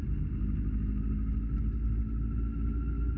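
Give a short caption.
Motorcycle engine running at a steady cruise under a heavy low rumble.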